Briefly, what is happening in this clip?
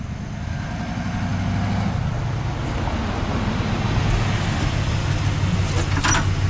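1994 Cadillac Fleetwood Brougham's 5.7-litre LT1 V8 running as the car drives up at low speed, its engine and exhaust growing steadily louder as it approaches. It runs quietly, with no hiss, because the leaking exhaust manifold has been fixed.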